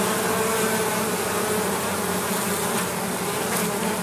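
Honeybees buzzing in a steady hum from a small swarm clustered on the ground around its queen, stirred up by digging through the pile.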